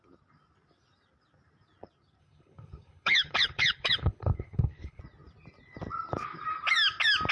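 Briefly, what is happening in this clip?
Green ringneck (rose-ringed) parakeets calling.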